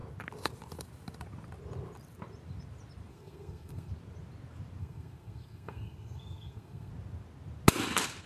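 A single .22 LR shot from a CZ BRNO Model 4 bolt-action rifle about seven and a half seconds in: a sharp crack with a short ringing tail. Before it, only a few light clicks over steady outdoor background noise.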